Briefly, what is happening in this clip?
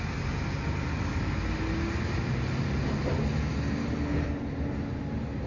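A JAC semi-truck's 340 hp diesel engine running under a 25-tonne load, heard mostly from inside the cab as the truck drives, its pitch rising and falling as it pulls and changes gear.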